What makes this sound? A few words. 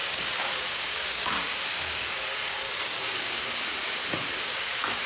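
toy track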